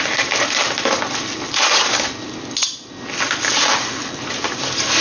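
Padded paper mailer being torn open and crinkled by hand, in a run of short rips and rustles, the loudest about two and three seconds in.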